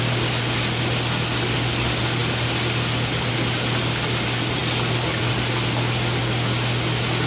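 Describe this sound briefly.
Steady rushing noise with a constant low hum from a saltwater aquarium system: water circulating through the tank's plumbing, driven by a running pump.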